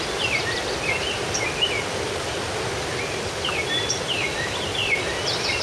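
Small birds chirping in short, scattered calls, with a fast trill starting about five and a half seconds in, over a faint steady outdoor hiss.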